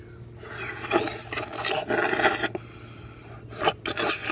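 A man lapping and slurping water with his tongue from a stainless steel bowl, in irregular wet bursts starting about half a second in.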